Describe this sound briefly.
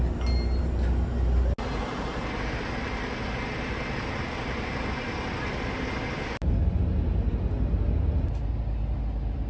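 Road traffic noise with a strong low rumble.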